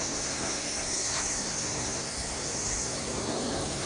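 Compressed-air blow gun on a shop air hose blowing a steady hiss of air along a car door's edges and panel gaps to clear out dust.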